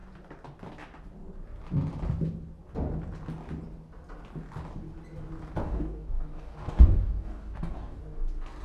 soft steps down the wooden stairs, passers-by, keys, quiet words ...